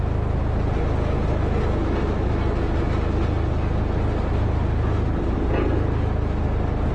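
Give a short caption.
Small ride-on tandem drum roller's engine running steadily as the roller drives over a gravel base, heard from the operator's seat as a loud, even low hum.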